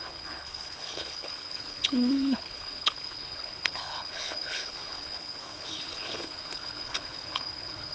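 An insect's steady high-pitched drone, with soft mouth clicks and smacks from chewing food scattered through it. A brief low hum about one and a half seconds in.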